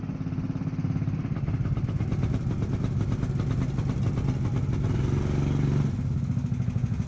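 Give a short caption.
Go-kart engine running hard with a fast, steady firing note.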